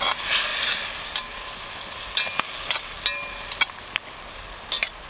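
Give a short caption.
Hot oil sizzling in a cast-iron Dutch oven while food is stirred, with a metal utensil clinking and ringing against the iron pot now and then.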